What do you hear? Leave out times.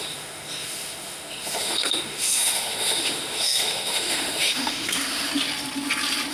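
Milk squirting in spurts into a steel bowl as a water buffalo is milked by hand.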